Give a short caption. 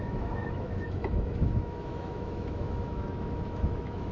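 Road and traffic noise of a downtown street heard from a moving e-bike, a steady low rumble with faint steady tones.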